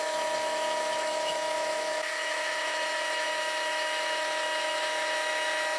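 Milling machine running with a steady, even whine as its end mill skims the aluminium deck of a jet ski cylinder flat for a gasket surface.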